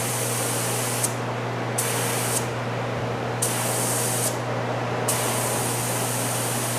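Air hissing out of a car tire through the valve stem in about four bursts as the purge button on a tire inflator gauge is pressed and released, bleeding the pressure down. A steady low hum runs underneath.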